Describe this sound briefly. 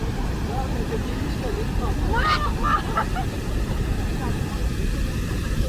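Wind buffeting the microphone as a steady low rumble.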